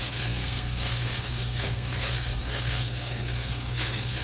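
Plastic-gloved hands rubbing an oiled, seasoned raw ribeye steak, giving faint, irregular rubbing and handling noises, over a steady low hum.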